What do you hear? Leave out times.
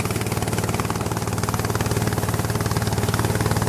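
Long-tail boat engines running steadily at speed, a low, even drone over a hiss of wind and water.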